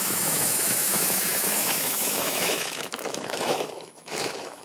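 Shelled deer corn pouring from a bag into an empty 5-gallon plastic bucket, a steady rushing rattle of kernels. It tapers off about three seconds in, leaving a few scattered rattles and crinkles of the bag as it is lifted away.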